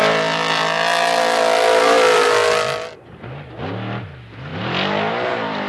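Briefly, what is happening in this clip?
Race engines of Trophy Trucks and Class 1 buggies revving hard and easing off through dirt turns, one vehicle after another. Their pitch rises and falls with the throttle, and the sound changes abruptly a few times as the shot cuts from one vehicle to the next.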